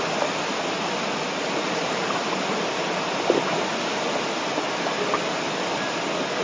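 Steady rush of a mountain stream pouring over a shallow rock ledge of rapids into the lake.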